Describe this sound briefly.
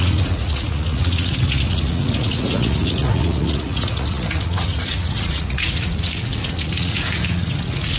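Tap water running and splashing, with drips, as a dog is washed under it.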